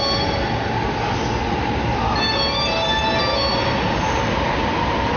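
JR East 209 series electric train pulling slowly into a station platform, its running noise steady, with a scatter of short high tones at many different pitches on top.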